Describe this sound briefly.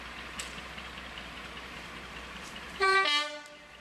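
A Warship-class diesel-hydraulic locomotive runs with a steady low drone.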